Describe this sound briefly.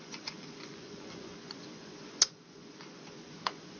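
A few sharp plastic clicks and taps of LEGO bricks as a partly built model is pressed together and handled.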